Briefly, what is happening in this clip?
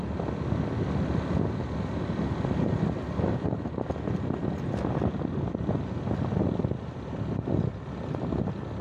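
Wind buffeting a phone's microphone on a moving motorcycle in uneven gusts, with the motorcycle running underneath.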